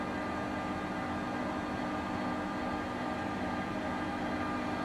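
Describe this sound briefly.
Metal-turning lathe running, its spinning chuck and gearing giving a steady hum with several steady whining tones.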